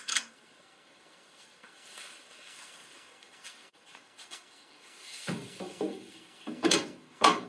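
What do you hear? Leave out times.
Scattered clicks, knocks and clanks of metal parts and hand tools being handled while a battery and its cables are fitted under the floor of a Ford Model A.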